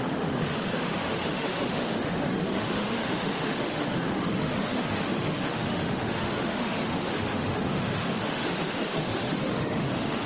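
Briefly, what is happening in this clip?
A Norfolk Southern double-stack intermodal train's well cars roll past at close range: a loud, steady rumble of steel wheels on rail.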